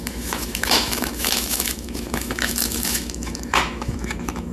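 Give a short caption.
Trading card pack wrapper being peeled and torn open by hand.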